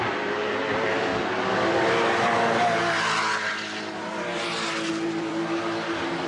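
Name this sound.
race car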